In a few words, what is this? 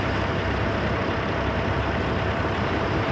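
vehicle engine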